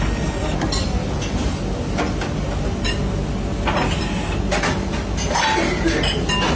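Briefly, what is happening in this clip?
Automatic self-pour beer server working through a pour with its glass-tilting holder: a steady low mechanical hum, with several short knocks and clinks along the way.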